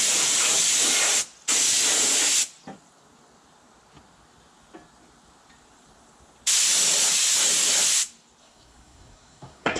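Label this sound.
spray paint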